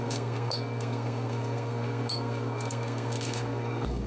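A metal spoon clinking against a glass jar of pasta sauce while scooping and spreading: two sharp, ringing clinks, about a second in and again near the middle, with a few lighter taps and scrapes.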